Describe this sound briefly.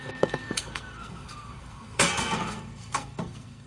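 Knocks and a short clatter of a sheet-metal car door being handled.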